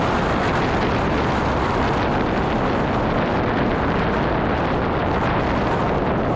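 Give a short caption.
Steady, loud wind rush buffeting the microphone of a cyclist's chest-mounted camera while riding downhill at speed on a road bike.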